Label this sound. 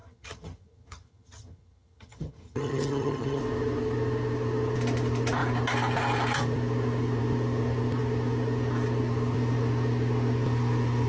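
appliance hum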